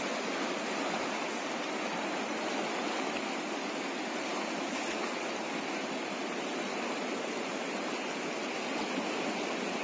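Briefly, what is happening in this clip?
Steady rushing of a fast, flooded river, its muddy water churning over rapids and rocks.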